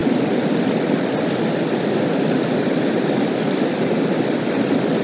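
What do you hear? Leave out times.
Steady outdoor background noise, an even rushing hiss with no calls or distinct sounds.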